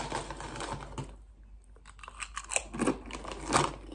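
Crinkle-cut potato crisps being crunched and chewed: a run of crunches, a pause of about a second, then more crunching.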